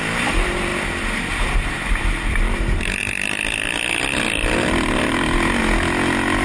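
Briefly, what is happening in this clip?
Racing quad's engine heard from the rider's helmet, revving hard and dropping back again and again as it accelerates and shifts around the track, with knocks and rattles as it runs over rough ground.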